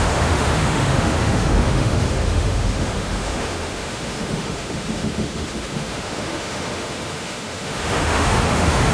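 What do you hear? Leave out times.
Sea waves breaking on a shore.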